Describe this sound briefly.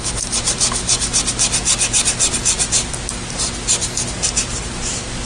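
Flat paintbrush scrubbing acrylic paint onto canvas.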